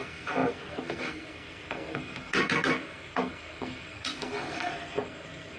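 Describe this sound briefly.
Metal spoon stirring chicken karahi curry in a metal pot over a steady sizzle of the cooking curry.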